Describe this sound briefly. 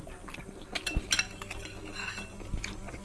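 Close-up eating sounds: chewing and lip smacking on roasted pig head meat, with small clicks and taps of fingers and a spoon on the plate. A faint low steady hum sits underneath for most of the stretch.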